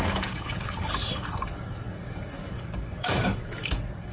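Hot water poured from a kettle splashing through noodles in a stainless steel mesh strainer into the sink, tapering off within the first second or two. A single sharp knock follows about three seconds in, with a couple of small clicks after it.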